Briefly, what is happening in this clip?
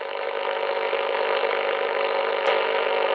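Icom IC-718 shortwave receiver in AM mode putting out steady hiss and static through its speaker while being tuned across the broadcast bands, with faint steady whistling tones under the noise.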